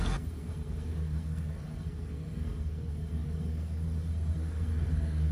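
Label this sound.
car interior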